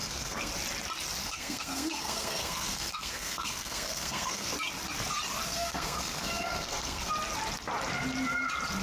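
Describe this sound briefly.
Sliced onions and green chillies sizzling as they fry in hot oil in a metal wok, stirred with a metal spatula that scrapes and clicks against the pan.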